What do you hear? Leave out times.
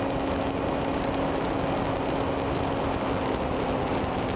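SkyWalker 1900 model plane's electric motor and propeller running at steady cruise, picked up by the onboard camera with wind rushing past it. The drone of the motor holds one pitch.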